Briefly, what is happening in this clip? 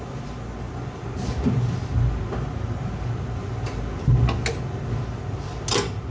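Kitchen utensils and dishes being handled on a counter: scattered knocks and a few ringing metal clinks.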